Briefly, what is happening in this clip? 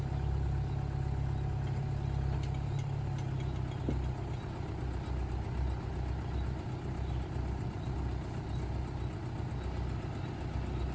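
Crane truck's engine running steadily while its truck-mounted boom crane hoists a concrete foundation pile, the engine note shifting a few times as the crane works.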